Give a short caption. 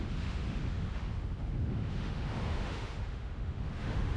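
Wind buffeting the microphone over water rushing and splashing along the hull of a Westsail 32 sailboat in a blow the crew reckons near 20 knots.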